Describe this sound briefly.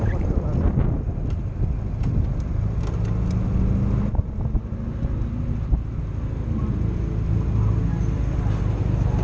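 Honda Rebel motorcycle engine running under way, with steady wind noise on the microphone. Past the two-thirds mark the wind drops away as the bike slows, and the engine note shifts up and down as it comes to a stop in traffic.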